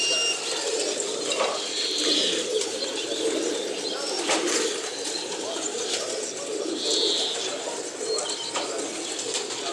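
Racing pigeons cooing faintly and steadily at the loft, with a few short high-pitched chirps.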